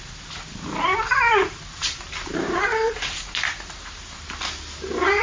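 Bengal cat meowing three times, drawn-out calls that rise and then fall in pitch, with a few light clicks between them.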